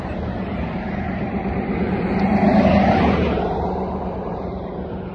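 Road traffic on a busy street: a passing car's engine and tyre noise swells to a peak about two and a half seconds in, then fades away.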